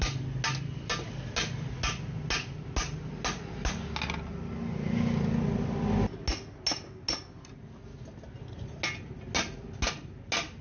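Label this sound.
hammer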